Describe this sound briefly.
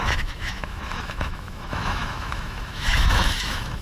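Rustling and scraping of clothing and gear as an angler shifts about on a boat deck.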